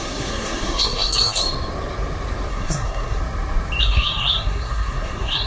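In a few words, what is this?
bird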